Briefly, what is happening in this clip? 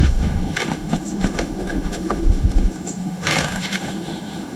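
Irregular light taps and clicks.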